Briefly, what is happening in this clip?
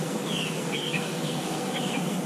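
Outdoor riverbank ambience of steady wind and water noise.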